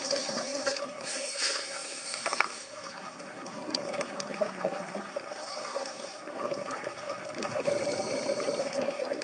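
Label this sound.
scuba bubbles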